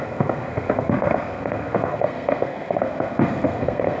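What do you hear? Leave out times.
Fireworks going off: a dense, continuous string of bangs and crackles from many aerial shells bursting.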